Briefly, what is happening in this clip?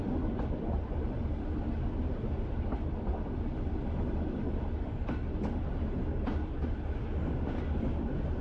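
Class 205 'Thumper' diesel-electric multiple unit under way: the steady drone of its English Electric four-cylinder diesel engine with rail running noise, broken by scattered sharp clicks of the wheels on the track.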